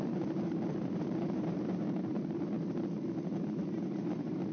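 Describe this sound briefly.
Steady, loud cabin noise inside a Boeing 737-800 in flight: the jet engines and rushing airflow heard through the fuselage.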